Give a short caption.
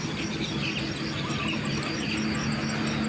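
Field ambience of insects chirping: a high-pitched, evenly spaced pulsing that keeps on steadily, over a low steady hum.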